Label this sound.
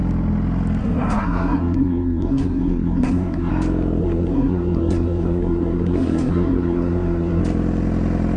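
motorcycle engine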